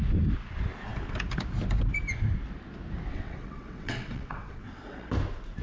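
Wind buffeting the microphone dies away about half a second in, giving way to the hush of a small room. A few light knocks and clicks follow, with a brief high squeak about two seconds in.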